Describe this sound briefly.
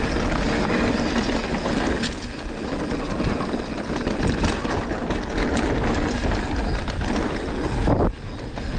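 Enduro mountain bike riding fast down a dirt trail: tyres rumbling over the ground, wind rushing over the camera microphone, and the bike's chain and frame rattling with many small knocks over bumps.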